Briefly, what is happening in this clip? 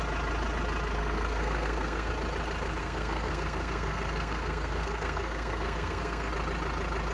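Farm tractor's diesel engine idling steadily.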